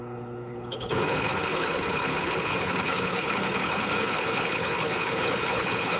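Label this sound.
drill press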